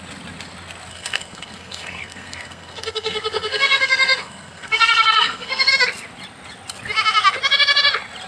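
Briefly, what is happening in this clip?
Goats bleating.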